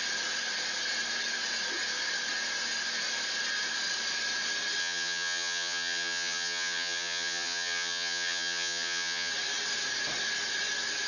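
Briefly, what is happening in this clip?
Feima Pro 1K drum coffee roaster running early in a roast, its drum turning at about 52 RPM with a pound of beans tumbling inside and the burner lit, before the turning point. It makes a steady hiss with a steady high whine.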